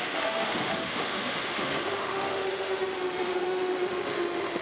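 Keihan 2200-series train passing through the station: steady running noise of the cars' wheels on the rails. A faint low tone slowly drops in pitch from about two seconds in.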